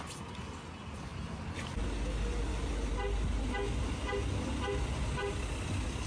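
A low vehicle rumble that grows louder about two seconds in, with five short, evenly spaced beeps sounding about two a second from a vehicle beeper.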